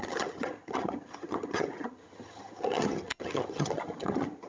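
Recycled-cardboard keyboard box being handled and opened: irregular scrapes, taps and rustles of cardboard, with one sharp click a little past three seconds in.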